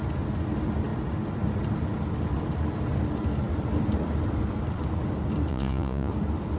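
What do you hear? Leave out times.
Steady road and engine noise of a car cruising on a motorway, heard from inside the cabin, mostly a low rumble.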